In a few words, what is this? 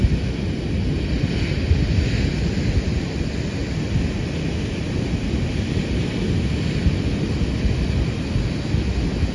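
wind, surf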